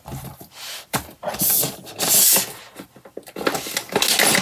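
Handling noise from cash binders: they brush and slide across a table in a few short swishes. Near the end comes a loud run of crinkling and small clicks as a plastic pouch of coins is handled.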